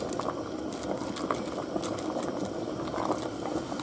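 Chickpea stew in a stainless steel pot being stirred with a wooden spoon: the liquid sloshes and bubbles, with scattered light clicks of the spoon against the chickpeas and the pot.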